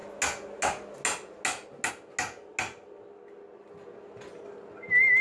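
Sharp knocks at a steady pace of about two a second, stopping about two and a half seconds in. Near the end comes a short, wavering, high whistle-like tone.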